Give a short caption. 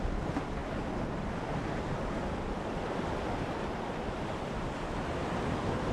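Ocean surf washing steadily against coastal rocks, with wind on the microphone.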